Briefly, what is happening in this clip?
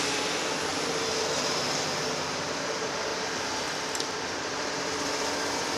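Heavy diesel construction machinery running steadily.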